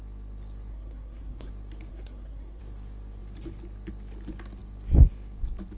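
Computer keyboard with a few scattered, light keystrokes over a steady low hum, and one louder thump about five seconds in.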